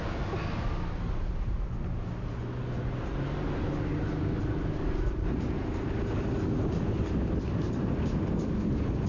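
Motor of a 6.5-metre rigid inflatable boat running under way: a steady drone, with the rush of wind and water over it.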